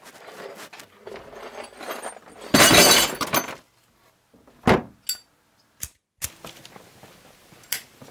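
Glass breaking: a loud crash lasting about a second, followed by a handful of short, sharp clinks spread over the next few seconds.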